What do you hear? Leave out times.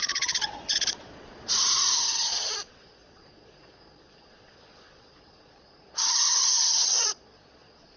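Eastern screech owl giving a series of harsh, raspy screech calls. Short calls come first.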